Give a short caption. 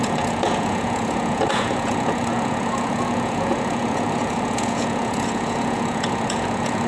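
Scattered light clicks and taps of a screwdriver and small metal parts as a laptop CPU fan and heatsink assembly is handled and taken apart.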